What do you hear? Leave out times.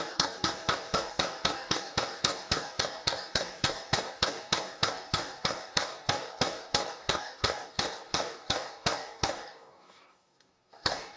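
Air-over-hydraulic pump on a shop press running fast and continuous.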